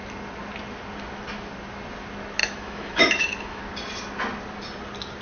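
Fork clicking and scraping against a dinner plate during eating, a few scattered taps with the loudest scrape about three seconds in. A faint steady hum runs underneath.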